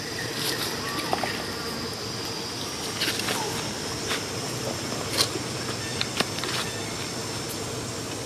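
Steady high-pitched insect drone, with a few short clicks or rustles scattered through it, the sharpest about halfway through.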